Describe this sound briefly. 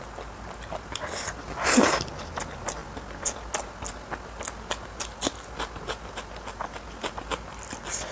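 Close-miked eating of mutton curry.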